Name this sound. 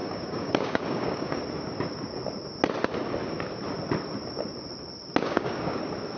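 fireworks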